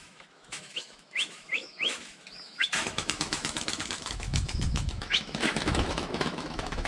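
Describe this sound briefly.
A person whistling two long notes.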